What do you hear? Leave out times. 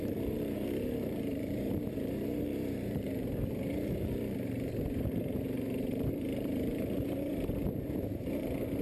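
Dirt bike engine riding a rough woods trail, revving up and down continually as the throttle is worked, its pitch rising and falling without a break.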